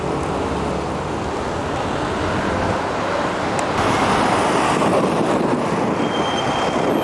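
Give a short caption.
Road traffic on a busy city avenue: cars passing one after another, their sound swelling and fading.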